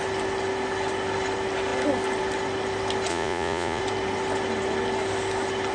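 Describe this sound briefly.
Water pump motor humming steadily, with spraying water hissing and splashing down over a bather.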